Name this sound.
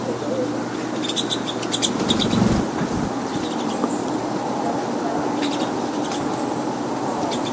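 pine siskin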